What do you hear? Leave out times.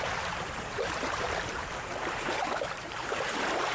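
Small waves lapping at the reservoir's edge, a steady wash of water with scattered little splashes and gurgles.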